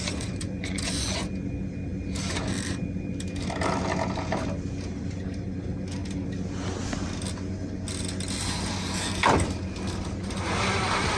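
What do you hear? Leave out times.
Axial SCX10 III RC crawler's electric motor and gears whirring quietly as it crawls over rocks. Three sharp knocks as it bumps on the rocks.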